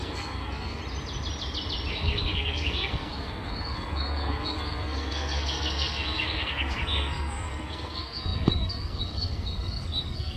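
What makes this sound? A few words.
bird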